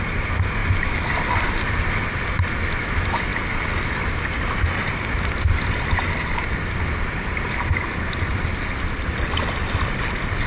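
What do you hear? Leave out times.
Water sloshing and lapping around kayaks as a swimmer works to climb back into one. A handful of short, sharp knocks of paddle or body on the hull are scattered through.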